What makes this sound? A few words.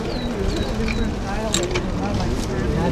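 bird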